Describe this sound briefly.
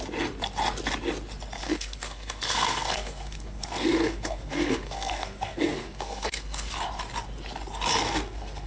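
A person biting and chewing soft shaved ice close to the microphone.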